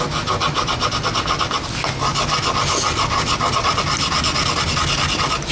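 A crayon rubbed quickly back and forth on paper while colouring in, in rapid, even strokes that stop near the end.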